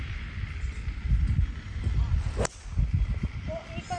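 A 4-hybrid golf club striking the ball off the tee: one sharp click about two and a half seconds in. The strike was a mishit, caught off the sweet spot. A steady low rumble runs underneath.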